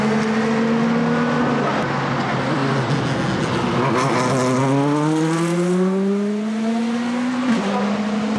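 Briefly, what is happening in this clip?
Endurance race cars (LMP2 and LMP3 prototypes and GTE cars) accelerating hard on track, engine pitch climbing and dropping sharply at each upshift, one car after another.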